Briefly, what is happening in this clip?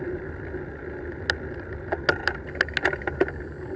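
Bicycle riding along a paved road, heard from a bike-mounted camera: a steady rumble of tyres and wind on the microphone.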